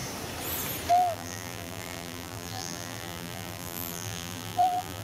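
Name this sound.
bird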